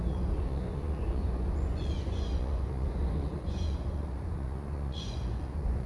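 Outdoor ambience: a steady low rumble, with three short bursts of bird chirps about one and a half, three and a half and five seconds in.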